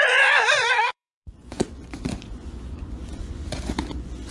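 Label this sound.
dog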